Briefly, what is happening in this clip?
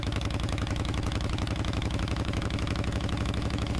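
Harley-Davidson V-twin engine and exhaust running under way, heard from the rider's seat.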